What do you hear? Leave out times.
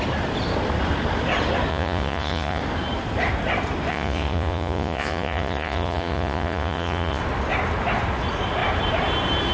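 Outdoor ambience: a steady low background rumble with small birds chirping briefly now and then and a few scattered clicks.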